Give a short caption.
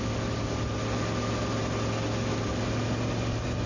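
Motorboat engine running steadily at towing speed: a constant low drone under the rush of the wake and wind buffeting the microphone.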